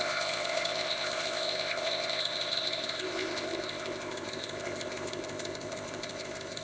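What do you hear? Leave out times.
Milling machine's end mill cutting into the inside of an aluminium piston to lighten it: a steady spindle whine with the cutting noise of the tool in the metal.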